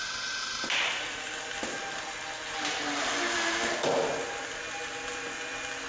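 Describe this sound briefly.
Bench-scale automated bottle-filling and capping machine running: sharp clicks as its pneumatic stoppers and actuators switch, over a steady motor hum from the conveyor and cap-tightening head.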